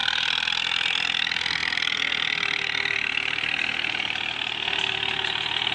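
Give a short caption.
Diesel engine of a 2007 Al-Ghazi farm tractor running steadily while it drags a rear leveling blade through loose sand.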